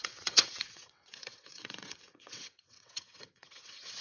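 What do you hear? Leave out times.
A square sheet of origami paper being handled and folded by hand: irregular crisp rustling and crinkling as it is lifted, flattened and creased, with a few sharp clicks.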